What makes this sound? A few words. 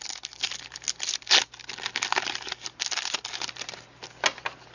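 card pack wrapper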